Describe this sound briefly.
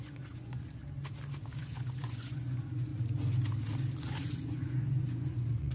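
Gritty sand-cement chunks crushed and crumbled by hand in a bowl of water: many small crunches and crackles, with sloshing and trickling water. A steady low rumble runs underneath and is the loudest part.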